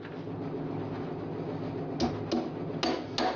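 Hammer driving 2-inch galvanized nails into the corner joints of a wooden beehive brood box. About halfway in, five quick strikes come, roughly three a second, each with a short ring.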